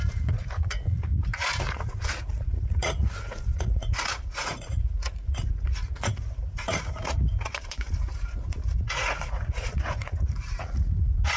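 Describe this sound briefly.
Pickaxe and shovel digging into dry, stony earth.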